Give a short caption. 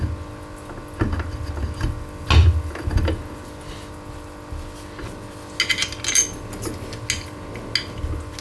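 Scattered metallic clicks and clinks of small steel engine parts and tools being handled and fitted onto a moped engine crankcase, with a few dull knocks of the casing against the wooden bench, over a faint steady hum.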